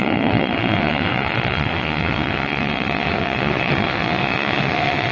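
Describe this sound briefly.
Boeing 777 freighter's two GE90 turbofans on landing approach.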